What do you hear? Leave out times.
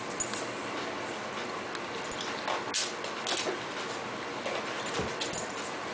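A dog making short, scattered noises while playing with a small ball.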